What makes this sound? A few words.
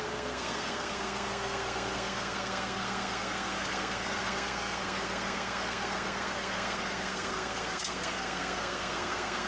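wheel loader engine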